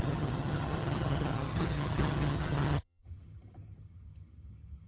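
Motorcycle riding over a cobblestone street: engine, wind and road noise. About three seconds in it cuts off abruptly to a quiet scene with a faint steady hum and short high chirps about once a second.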